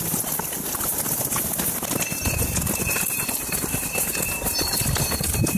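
Footsteps of a hiker walking on a grassy, stony mountain path, an uneven run of small steps and scuffs, with wind rumbling on the microphone.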